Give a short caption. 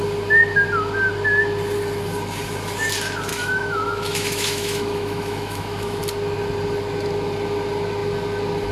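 Steady humming drone of the kitchen's air conditioning, holding several constant tones.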